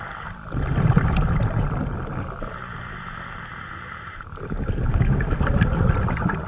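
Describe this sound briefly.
Scuba diver's regulator breathing underwater.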